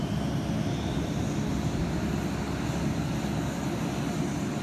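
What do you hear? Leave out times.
Aircraft turbine engine running on the ground: a high whine with overtones over a steady low rumble.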